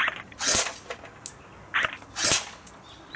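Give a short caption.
Tokyo Marui Glock 18C electric airsoft pistol fired shot by shot, sharp cracks at irregular spacing, some close together in pairs, with BBs striking the metal plates of a flip-down target.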